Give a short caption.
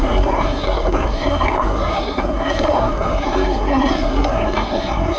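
Mountain bike rolling on pavement, heard from a handlebar-mounted camera as steady tyre and wind noise.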